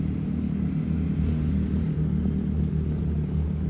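A steady, loud, low engine rumble running evenly.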